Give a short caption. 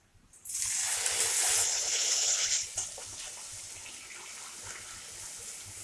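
Bhatura dough deep-frying in hot oil in a kadhai.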